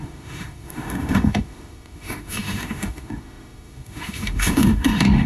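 Fillet knife slicing and scraping through a rainbow trout fillet to cut off the dorsal fin, knife edge against a cutting board: a few faint strokes, then a louder run of short cuts near the end.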